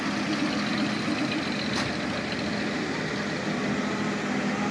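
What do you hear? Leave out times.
Vintage Dodge Power Wagon trucks driving slowly past one after another, engines running at low speed.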